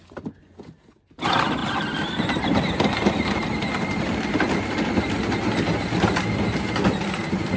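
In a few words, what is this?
ride-on toy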